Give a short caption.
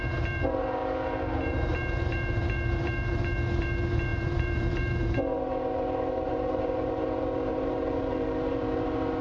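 Railway crossing bell ringing steadily with regular strikes.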